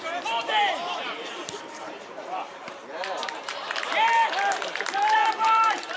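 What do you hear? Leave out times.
Footballers shouting and calling to each other on the pitch during open play, several voices overlapping, with a few sharp knocks among them.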